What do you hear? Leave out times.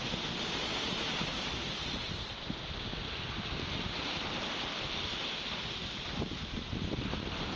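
Sea waves breaking and washing against a concrete sea wall at a spring high tide, a continuous surf with gentle rises and falls. Wind buffets the microphone with a low rumble.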